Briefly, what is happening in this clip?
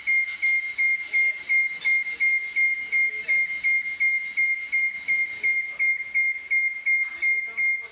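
Scissor lift's motion alarm.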